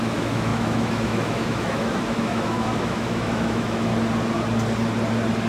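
R46 subway train standing at the platform, its air-conditioning and auxiliary equipment giving a steady low hum over even noise, with no change in pitch.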